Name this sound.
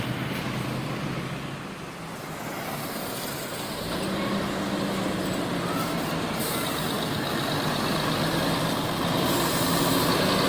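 bus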